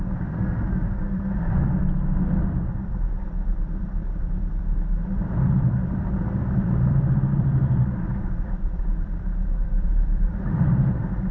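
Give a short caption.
Jeep Wrangler's engine running at low revs as it crawls over a rough dirt trail, a steady low rumble that swells now and then.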